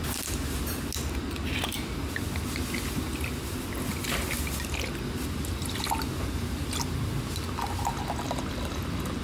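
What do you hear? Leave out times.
Water dripping and pouring over a steady low hum, with scattered sharp clicks.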